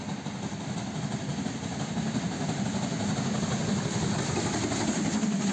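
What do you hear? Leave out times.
Steam locomotive 555.0153, a rebuilt ex-German class 52 2-10-0, approaching with a train of heritage carriages.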